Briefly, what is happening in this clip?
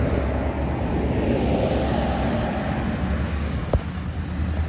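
A distant diesel locomotive rumbling low and steady while a road vehicle passes.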